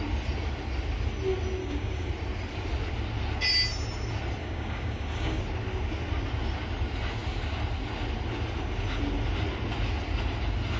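Rail train of flatcars loaded with long rail sections rolling past with a steady low rumble. About three and a half seconds in, a brief high-pitched metal squeal rises over it.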